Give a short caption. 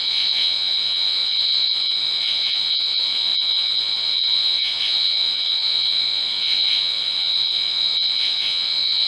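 Chorus of crickets trilling steadily at night, several high-pitched layers of continuous chirping.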